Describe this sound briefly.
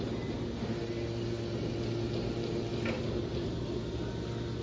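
Hydraulic scrap-metal baler's power unit running with a steady hum while its ejection cylinder pushes a bale of compressed metal shavings out of the chamber.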